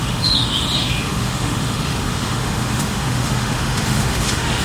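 Small bird chirping: quick runs of short, high, falling chirps about half a second in and again near the end, over a faint low rumble.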